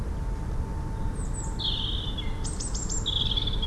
21:16 Lingen, Emsland - forest ambience near nuclear facilities
Niedersachsen, Deutschland, 26 April 2022, 21:16